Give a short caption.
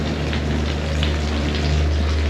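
Footsteps of rubber boots and cow hooves squelching on a wet, manure-slick concrete barn alley, heard as a dense crackling over a steady low hum.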